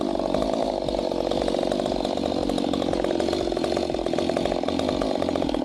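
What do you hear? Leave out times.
Two-stroke chainsaw running at high revs while cutting into a large tree trunk. The engine pitch wavers up and down as the chain bites and loads in the wood.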